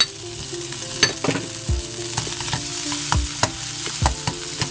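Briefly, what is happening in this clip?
Food sizzling in a hot wok as it is stir-fried, with a metal spatula clicking and scraping against the wok.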